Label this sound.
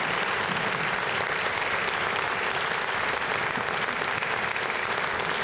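audience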